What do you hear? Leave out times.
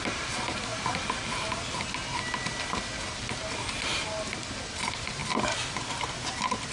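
Flathead screwdriver working the mounting screws of a wall receptacle to take it out of its box: faint, scattered metal clicks and ticks.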